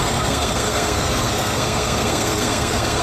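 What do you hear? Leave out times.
Mercedes-Benz C240 (W202) 2.6-litre V6 idling steadily, kept running while the automatic transmission fluid level is read on the dipstick.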